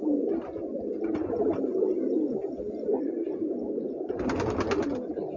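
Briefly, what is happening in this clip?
Domestic pigeons cooing continuously, several birds at once, a low throbbing chorus.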